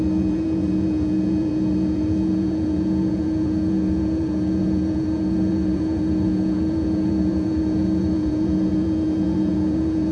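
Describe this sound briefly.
Steady whine and hum of a parked Embraer ERJ-145 jet's turbine.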